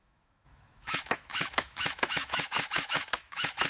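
Specna Arms SA-C04 electric airsoft rifle with a V2 reinforced gearbox firing a rapid string of semi-automatic shots, sharp clacks about six or seven a second, starting about a second in.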